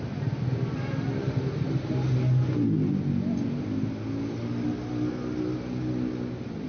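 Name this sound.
vehicle engine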